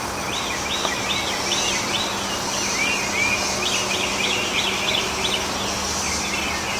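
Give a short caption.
A chorus of songbirds chirping without pause, many short quick notes, over a steady high-pitched hiss.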